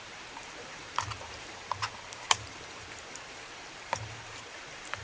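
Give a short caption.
Irregular clicks and light knocks of a utensil against a small metal pot as food is cut up and mixed in it, over a steady faint hiss.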